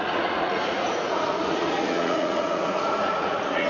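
A handball bouncing on the wooden court of a sports hall, with players' and spectators' voices echoing in the hall.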